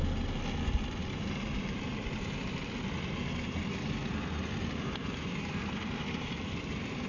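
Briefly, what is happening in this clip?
Small 1.5-volt DC motor of a battery-operated toy helicopter running, its main rotor whirring, as the toy circles on its thread. The sound is steady and even.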